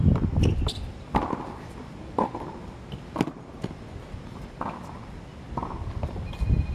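Tennis ball struck by rackets and bouncing on a hard court during a rally: sharp pops about a second apart, about five of them, ending a little after the middle.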